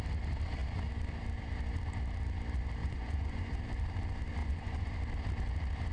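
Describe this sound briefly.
Motorcycle engine running at a steady cruise, its note drifting slightly up and down, under a heavy low rumble of wind buffeting on the microphone.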